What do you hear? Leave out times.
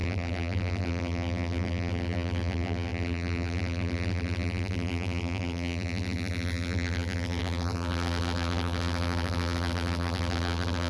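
Zetor tractor's diesel engine running steadily under load while pulling a plough, heard from the cab.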